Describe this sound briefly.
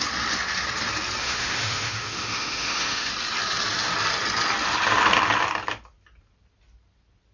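Steel marbles rolling and clattering through a Gravitrax plastic marble run and along its metal rails.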